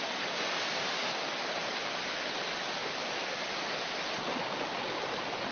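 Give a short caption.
Loud, steady rush of a stream cascading over smooth rock slabs.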